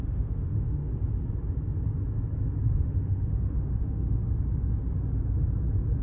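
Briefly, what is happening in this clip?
Steady low rumble of road and engine noise heard inside a car's cabin while it drives along a highway.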